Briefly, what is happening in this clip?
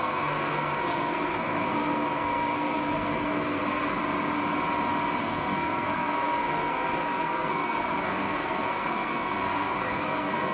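HDPE pipe extrusion line running: an even mechanical hum from its motors and pumps, with a steady high whine.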